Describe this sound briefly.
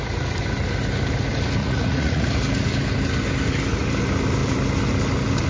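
Eicher 368 tractor's diesel engine running at a steady speed, driving a groundnut thresher.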